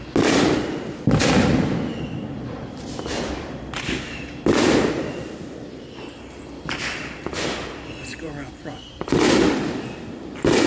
Sound effects > Natural elements and explosions
FRWKComr-Samsung Galaxy Smartphone, CU Fireworks, Whistling, Crackling, Exploding Nicholas Judy TDC
Fireworks whistling, crackling and exploding. Could also be used for battle ambience. Some distant crickets in background. Nighttime